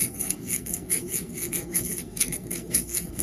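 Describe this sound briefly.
A triple-tip dreadlock crochet needle stabbed rapidly in and out of a lock of human hair.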